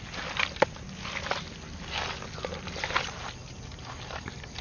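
Hands mixing raw chicken pieces in a wet marinade of curd and spice powders: repeated soft squishing strokes, about one a second, with a sharp click about half a second in.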